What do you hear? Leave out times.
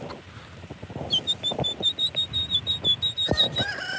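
Birds calling in a yard.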